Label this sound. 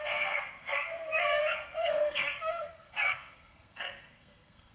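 beagle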